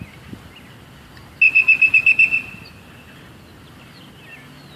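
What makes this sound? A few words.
whistle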